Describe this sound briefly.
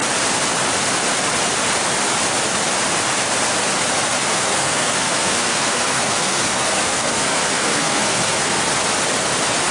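Waterfall: white water pouring down a stepped rock cascade, a dense, steady rush that does not change.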